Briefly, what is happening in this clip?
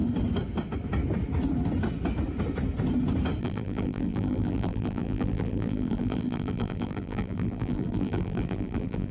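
Passenger train passing at close range: a loud, steady rumble and rattle of wheels on rails with rapid clicking.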